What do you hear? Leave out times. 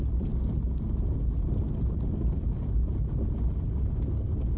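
Car driving on a gravel road, heard from inside the cabin: a steady low rumble of engine and tyres on gravel, with a few faint ticks.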